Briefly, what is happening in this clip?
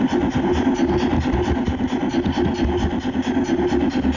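Steady running noise of an O gauge model steam locomotive heard from a camera riding on its tender.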